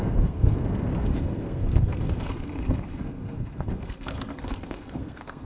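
Wind rumbling on the microphone of a camera mounted on a mountain bike rolling down a leaf-covered dirt trail, with tyre noise and many short clicks and rattles from the bike over rough ground. The rumble eases somewhat in the second half.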